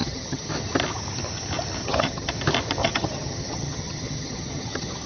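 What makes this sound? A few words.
clicks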